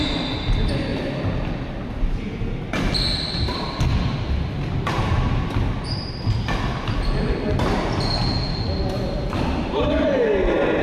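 Badminton doubles rally on a wooden indoor court: sharp racket strikes on the shuttlecock at irregular intervals, with short high squeaks of shoes on the floor, echoing in the hall. A voice calls out near the end as the rally finishes.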